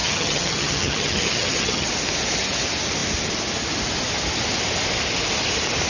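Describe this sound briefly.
Small waterfall cascading over rock ledges: a steady, unbroken rush of white water.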